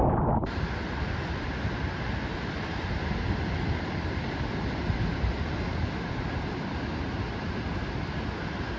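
A brief loud rush of churning whitewater on a GoPro in the surf, then an abrupt cut, less than half a second in, to a steady rush of waves breaking and wind on the microphone, recorded from the shore.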